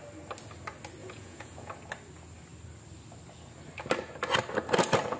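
White plastic wall-fan body knocking and scraping against the wall as it is hung back onto its two mounting screws: a few light clicks at first, then a rapid cluster of loud clattering knocks in the last second and a half.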